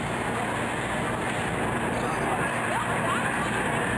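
Outdoor crowd ambience: a steady wash of many people talking at once, with a couple of brief rising tones about three seconds in.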